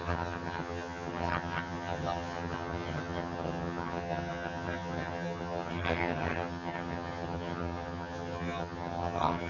Paris, Place Pigalle, à la terrasse du café lomnibus
Pendant le tournage Pigalle la nuit canal+
Paris, France